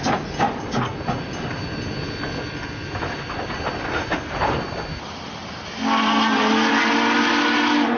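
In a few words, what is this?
steam locomotive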